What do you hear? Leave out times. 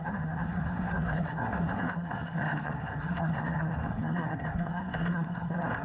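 Narrow-gauge Durango and Silverton steam locomotive. First comes a loud steady running rumble picked up by a camera fixed to the front of the engine. After a sudden change.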